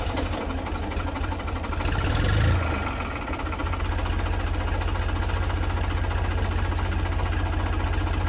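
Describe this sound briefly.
Tractor engine chugging steadily at a fast even beat.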